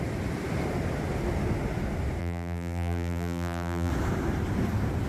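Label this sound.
ocean waves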